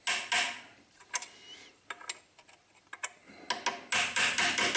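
Screwdriver tip clicking and scraping against the lathe headstock's spindle bearing nut and gear, metal on metal, to adjust the spindle bearings: a few separate knocks, then a quick run of ringing clicks near the end.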